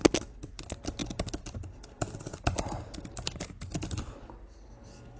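Typing on a computer keyboard: a quick run of key clicks that stops about four and a half seconds in.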